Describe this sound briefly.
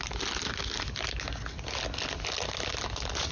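Zip-top plastic bag packed with small ink sample vials crinkling irregularly as it is handled and turned over in the hand.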